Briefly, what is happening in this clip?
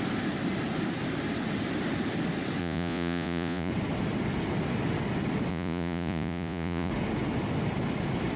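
Steady rush of a river in flood, turbulent brown water churning over its bed; the tone of the rush shifts a few times between shots.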